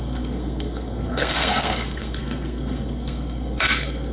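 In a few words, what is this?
plastic bag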